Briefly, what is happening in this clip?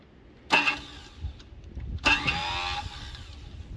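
Ford Cortina's 2.3 V6 being cranked by its starter motor in about seven short bursts, without the engine catching. The owner takes the slow cranking for a starter motor too weak to spin the engine fast enough.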